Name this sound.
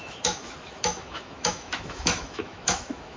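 clicks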